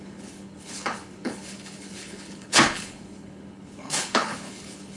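A chef's knife knocking on a plastic cutting board as cilantro is cut, about five separate strikes with the loudest about three seconds in, over a faint steady low hum.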